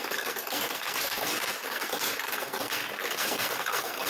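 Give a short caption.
Vintage pachinko machine's rear mechanism running: steel pachinko balls clattering and clinking through the ball-handling works in a steady metallic rattle.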